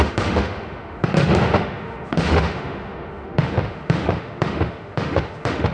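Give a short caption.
Daytime fireworks display.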